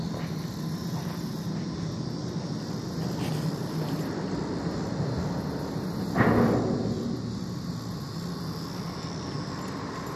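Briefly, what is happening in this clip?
A steady high insect chorus with a low drone of traffic on the bridge overhead.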